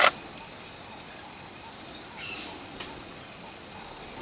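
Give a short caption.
Crickets and other night insects chirping in a steady, high, evenly pulsing trill.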